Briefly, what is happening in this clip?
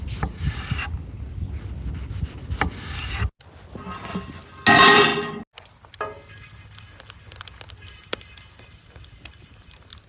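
A knife slicing a tomato on a wooden cutting board: a sharp knock.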